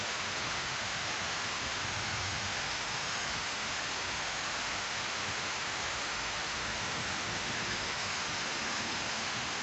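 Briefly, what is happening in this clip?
Water pouring down a concrete weir spillway into the pool below: a steady rushing hiss.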